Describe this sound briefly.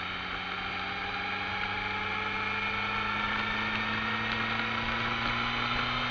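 Motorcycle engine heard from on board while riding, with wind and road noise.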